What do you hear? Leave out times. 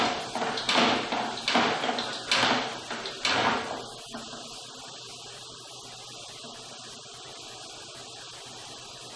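Sewer inspection camera's push cable being fed down a drain line in three bursts of rapid knocking and rattling.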